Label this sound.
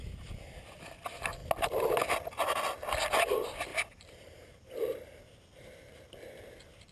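loose rock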